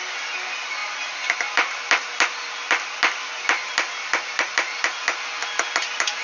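Blacksmith's hand hammer striking a red-hot steel bar on an anvil: a steady run of blows, about three a second, each with a short metallic ring, starting about one and a half seconds in and growing lighter toward the end.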